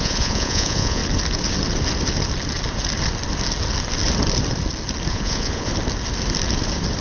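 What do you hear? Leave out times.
Severe thunderstorm wind and heavy wind-driven rain beating steadily on a car, heard from inside, with a constant deep rumble of wind buffeting.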